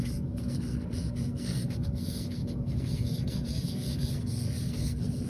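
Quick strokes of a drawing tool scratching and rubbing across paper as a figure is sketched, over a steady low hum.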